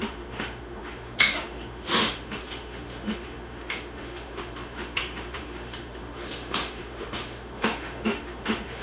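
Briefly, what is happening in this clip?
A metal spoon clinking and scraping against a bowl again and again, with several slurps of hot beef bone soup and chewing of cubed radish kimchi.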